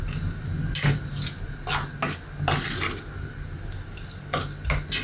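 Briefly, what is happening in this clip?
Metal spoon scraping and clinking against a stainless steel bowl as dry spice powders and a little water are stirred into a paste.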